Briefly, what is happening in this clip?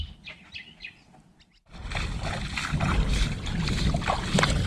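A few faint, high, quick falling bird chirps.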